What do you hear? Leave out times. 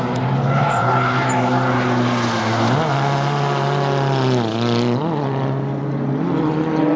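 Drift car's engine revving high and falling back again and again as it slides, with the squeal and hiss of spinning, sliding tires.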